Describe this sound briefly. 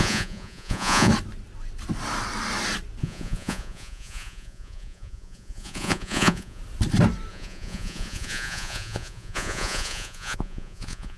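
Duct tape pulled off the roll and torn in strips.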